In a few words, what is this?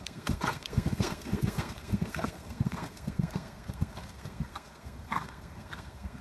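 horse hooves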